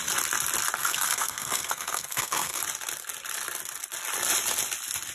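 Clear plastic packaging crinkling continuously as hands handle and unwrap a pack of bagged diamond-painting drill strips; it stops shortly before the end.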